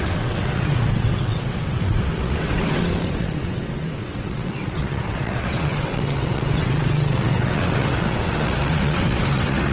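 Road traffic passing close by: motorcycles and scooters and a light truck driving past one after another, their engines and tyre noise swelling as each goes by over a steady engine hum.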